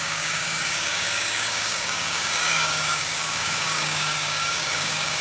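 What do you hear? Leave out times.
Handheld angle grinder running steadily while its disc grinds and shapes wood, a constant motor hum under a coarse abrasive hiss.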